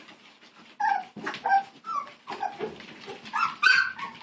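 Litter of young miniature beagle puppies whining, a string of short high calls starting about a second in, the loudest near the end.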